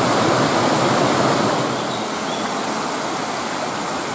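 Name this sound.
stream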